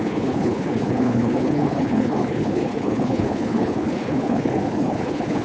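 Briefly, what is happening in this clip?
Steady rush of a fast-flowing river current.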